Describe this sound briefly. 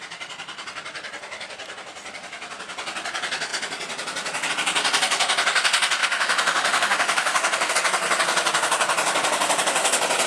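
Steam locomotive hauling a train of coaches passing close by at speed.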